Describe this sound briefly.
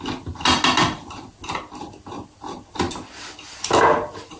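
Screwdriver backing small screws out of a steel lock case: scattered light metallic clicks and scrapes.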